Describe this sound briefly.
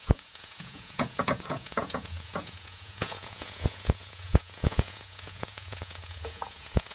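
Ginger slices and garlic cloves sizzling in hot cooking oil in a pot, a steady hiss.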